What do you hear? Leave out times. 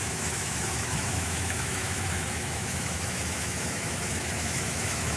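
Geyser-jet water fountain running: a steady hiss of water shooting up and splashing down.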